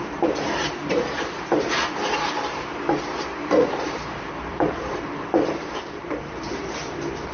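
A wooden spatula stirs and scrapes a thick chili sauce around a stone-coated nonstick wok, making irregular short knocks and scrapes of wood on the pan, about one or two a second.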